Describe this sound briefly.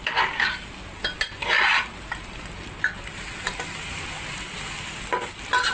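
Metal ladle scraping and clinking against a large metal kadai as cooked rice is turned into a fried tempering of peanuts, dals, red chillies and curry leaves. Irregular clicks and short scrapes.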